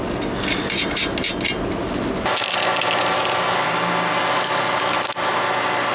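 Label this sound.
bolts and nuts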